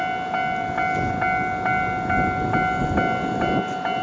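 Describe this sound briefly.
A level-crossing warning bell rings steadily in an even, repeating clang while a Shizuoka Railway 1000 series electric train approaches.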